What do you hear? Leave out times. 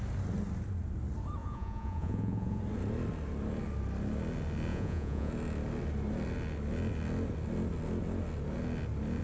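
Can-Am Outlander ATV's V-twin engine running hard as it is ridden, the revs rising and falling with the throttle.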